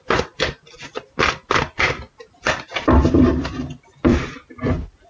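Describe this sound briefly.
Tarot cards being shuffled by hand.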